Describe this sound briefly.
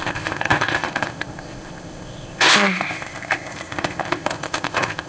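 Handling noise from an M72 light anti-tank rocket launcher being prepared for firing.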